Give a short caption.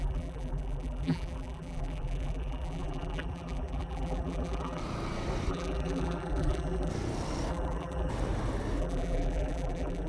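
Street traffic at night: a steady low rumble of vehicles on the road.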